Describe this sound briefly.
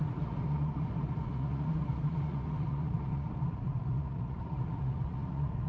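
Steady rush of air over a sailplane's canopy in flight, heard from inside the cockpit, with a constant low hum underneath.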